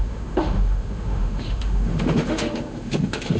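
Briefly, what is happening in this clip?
Metal milk churns being lifted and set down on a wooden loading platform and wagon bed: a string of irregular clanks and knocks with some scraping.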